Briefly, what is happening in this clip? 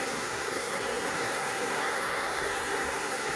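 Handheld electric hair dryer blowing steadily on its heat setting, warming the 3M adhesive tape on a pad so that it will bond. The tone of the airflow changes a few times.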